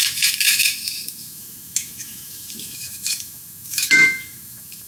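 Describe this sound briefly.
A wooden spoon scraping and clinking against a glass measuring jug as thick Greek yogurt is scooped in.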